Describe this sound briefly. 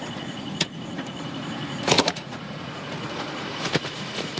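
A door's lock and handle being worked: a series of separate clicks and knocks.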